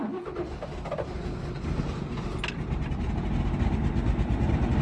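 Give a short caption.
Old Toyota Land Cruiser's carburetted engine cranking on the starter after a long lay-up, primed with fuel poured straight into the carburettor.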